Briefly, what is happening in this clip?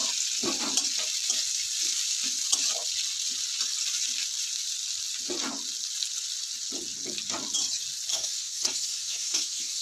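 Chopped onions frying in hot oil in a kadai: a steady sizzle, with frequent scrapes and taps as a metal spatula stirs them against the pan.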